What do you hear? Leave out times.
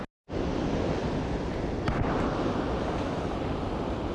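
Steady rushing of river rapids mixed with wind on the microphone.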